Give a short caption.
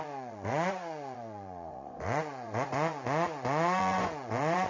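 Two-stroke chainsaw revving in repeated throttle bursts.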